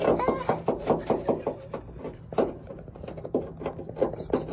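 Socket wrench ratcheting on a tail-light mounting nut under the trunk lid, clicking in quick regular strokes, about four or five a second.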